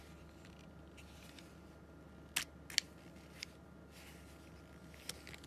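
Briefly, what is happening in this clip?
Sharp mechanical clicks from a Tanaka Colt Government .380 Auto replica pistol being handled and worked. There is a single click.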